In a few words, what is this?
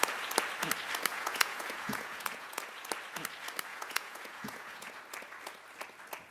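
applause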